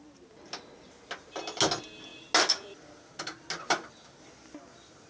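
Aluminium cookware knocking and clanking on a gas stove: a run of sharp knocks with a short metallic ring, the loudest about two and a half seconds in, as a kadai is handled and set on the burner grate.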